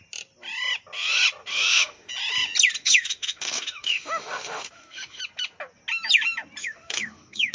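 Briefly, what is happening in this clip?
Common mynas calling at close range: a varied, irregular run of quick sharp chattering notes and whistles in bursts, with lower, harsher notes mixed in.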